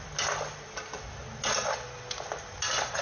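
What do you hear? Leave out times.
A metal ladle scrapes and clinks against an aluminium pot at irregular intervals while it stirs and turns pieces of pig's trotter in a thick braising sauce.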